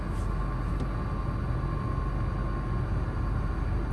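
Steady hum and hiss of car-cabin background noise, with a faint steady tone above it, typical of a parked car's ventilation fan and running engine.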